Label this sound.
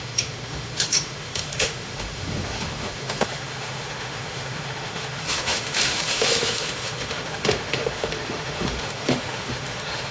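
simmering broth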